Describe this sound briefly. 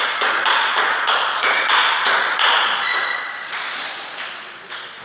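Table tennis ball clicking back and forth off the paddles and table in a fast rally, each hit ringing in the hall.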